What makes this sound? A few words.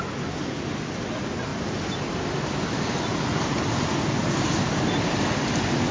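background noise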